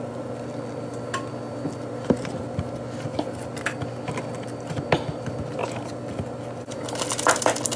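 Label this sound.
packet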